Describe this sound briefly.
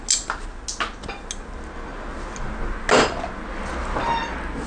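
Boot outsole being pried and peeled off by hand and worked loose with a knife: irregular clicks, taps and scraping of rubber against leather.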